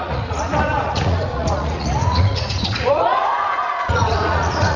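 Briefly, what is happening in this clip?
Basketball game in a large sports hall: a basketball bouncing on the court amid players' indistinct shouts, all echoing in the hall.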